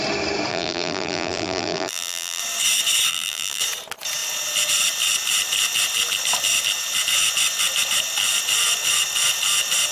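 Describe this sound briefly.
Pillar drill press running with a small metal part pressed against the tool spinning in its chuck: a steady high-pitched scraping buzz as rust is taken off the part.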